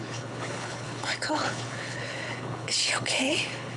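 Soft whispering, breathy and getting stronger about three seconds in, over a low steady hum.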